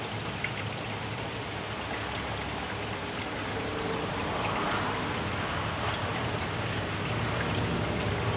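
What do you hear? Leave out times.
Aquarium water bubbling and trickling steadily from the tank's aeration, over a low steady hum.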